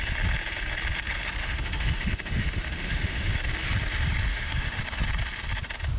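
Wind buffeting the microphone in a loud low rumble, with a steady higher hiss over it that cuts off about six seconds in.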